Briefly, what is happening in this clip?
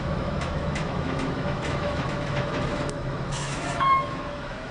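Ride noise inside a 1992 Otis Series 2 hydraulic elevator car travelling down: a steady low rumble and hum with faint clicks.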